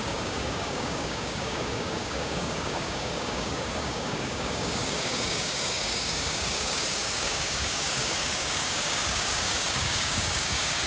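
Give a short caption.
A mountain river running over rocks and small falls into clear pools, a steady rush of water.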